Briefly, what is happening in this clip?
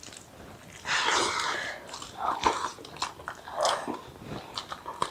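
Two people eating rice and fish curry by hand: chewing and biting, heard as irregular bursts of close, wet mouth sounds.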